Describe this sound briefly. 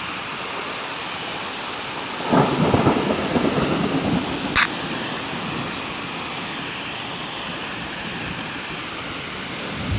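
Thunder rolling in long low rumbles.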